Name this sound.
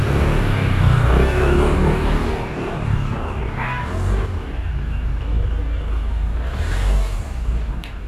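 car engine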